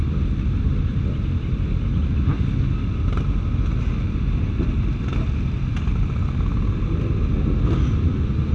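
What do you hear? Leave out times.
Several sport motorcycle engines rumbling in a slow-moving pack.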